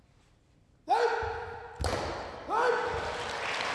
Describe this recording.
Surround audio. Zoom H2. Use Fraunhofer mp3s-player/plug-in for full surround playback: